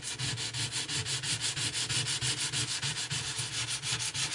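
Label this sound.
sandpaper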